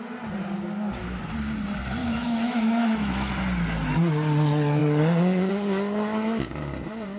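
Rally car passing at speed on a special stage: the engine builds as it approaches, its pitch dips and then climbs again as it passes, and it drops off sharply about six and a half seconds in. Tyre noise runs underneath.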